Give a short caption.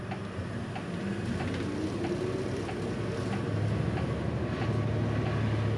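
A bus's turn-signal relay ticking steadily over the low hum of the idling diesel engine.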